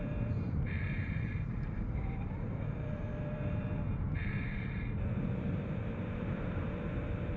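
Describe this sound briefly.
Steady, dense low rumble like vehicle noise.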